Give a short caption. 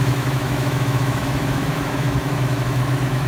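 Twin 200-horsepower outboard motors running steadily, an even low drone over a broad hiss of wind and rushing water from the wake.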